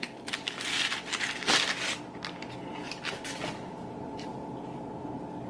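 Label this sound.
eating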